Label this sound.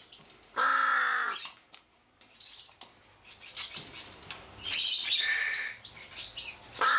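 crow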